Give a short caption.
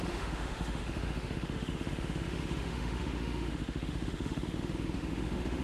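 Kawasaki Ninja 400's 399 cc parallel-twin engine running at low speed while riding in slow traffic.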